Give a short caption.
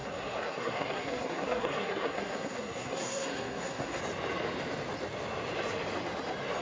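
Double-stack intermodal well cars of a CN freight train rolling past: a loud, steady noise of steel wheels on rail that does not let up.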